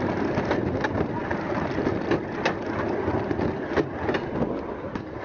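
Horse-drawn rail cart rumbling and rattling along a narrow-gauge track, a steady jolting ride with irregular sharp clicks.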